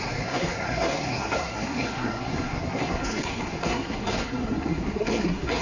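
Passenger coaches of a departing express train rolling past at low speed, their wheels clicking and knocking irregularly over rail joints above a steady rumble. A faint steady whine fades out about halfway through.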